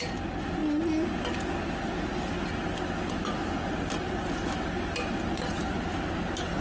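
Wooden spatula stirring freshly made popcorn in a stainless steel pot: a steady rustling scrape, with scattered sharp clicks and pops through it.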